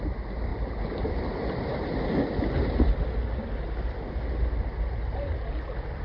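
Wind buffeting a phone's microphone over small sea waves washing against jetty rocks.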